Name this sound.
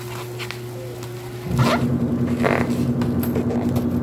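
plastic wrapping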